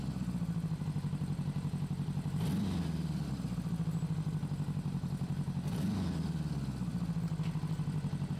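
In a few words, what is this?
motorcycle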